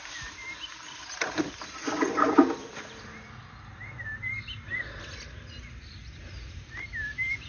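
Small birds chirping in short whistled notes that rise and fall, several in quick succession. About one and a half seconds in there is a brief louder sound with a few pitched notes, over a low steady background noise.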